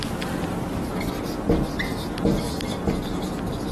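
Marker pen writing on a whiteboard: faint scratching strokes, with two sharper taps of the pen against the board near the middle.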